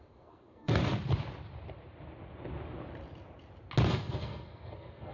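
Aerial fireworks bursting in the sky: two loud bangs about three seconds apart, each dying away in a rumble over about half a second, with faint crackling between them.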